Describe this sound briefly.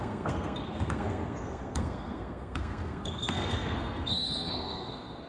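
Basketball game play in a hall: the ball bouncing on the court in a string of sharp knocks, with short, high shoe squeaks.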